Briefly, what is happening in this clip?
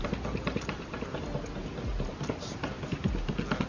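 A small piece of card waved to fan wig glue dry at the hairline.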